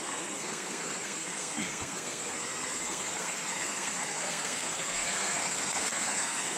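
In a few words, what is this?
stream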